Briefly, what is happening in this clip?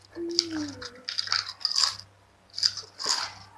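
A person chewing a mouthful of crisp Bingo Yumitos red chilli potato chips.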